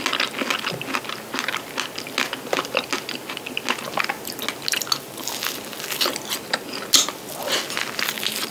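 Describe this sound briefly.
Close-miked eating sounds of a soft strawberry cream cake: chewing with many short, wet mouth clicks throughout.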